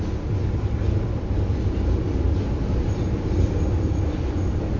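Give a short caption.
A former Tokyo Marunouchi Line subway car running, heard from inside: a steady low rumble of wheels and motors.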